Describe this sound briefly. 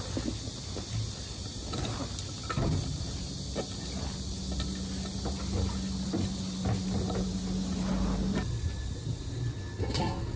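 Hands tossing cut napa cabbage and greens with seasoning in a stainless steel bowl.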